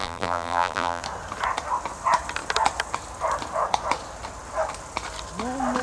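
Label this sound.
footsteps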